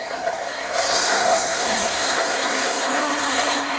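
Sliding compound mitre saw fitted with an all-purpose blade: the motor spins up with a rising whine, then the blade cuts through timber for about three seconds, a loud, dense sawing noise that stops abruptly as the cut finishes.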